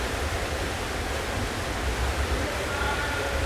general ambient noise in the arena with two large pools.